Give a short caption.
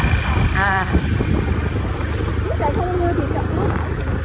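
Motorbike riding along a road: steady engine hum and road noise mixed with wind on the microphone.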